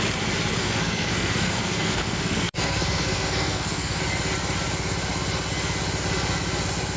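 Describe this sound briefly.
Oxy-fuel cutting torch hissing steadily as it cuts through steel weighbridge deck plate, over the steady hum of an engine running.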